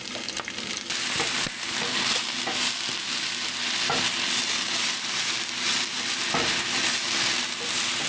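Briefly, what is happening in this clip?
Fresh spinach sizzling and wilting in a hot frying pan, stirred with a wooden spatula.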